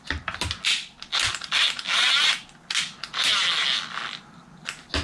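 Handling noise from a cordless screwdriver and the plastic chassis of an RC truck while its screws are tightened: scattered clicks and knocks, with short scratchy rasps about one and a half seconds in and again about three seconds in.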